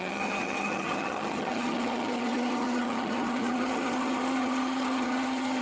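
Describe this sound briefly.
Unitec electric mixer grinder's motor running loud and steady, grinding peanuts in its steel jar into peanut butter.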